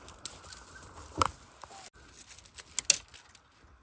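Dry bamboo stalks and leaves rustling and crackling as hands work through a bamboo clump to get at the young shoots, with louder cracks about one and a half seconds in and about three seconds in.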